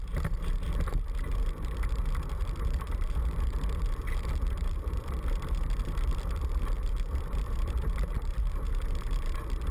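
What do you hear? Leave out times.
Loud, steady rumble of a two-dog scooter rolling fast over a dirt track, heard through the handlebar-mounted camera with wind and road vibration on the microphone.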